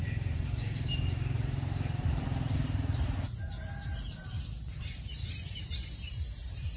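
Outdoor ambience: a steady low rumble under a high hiss that grows louder about three and again about four and a half seconds in, with faint bird calls.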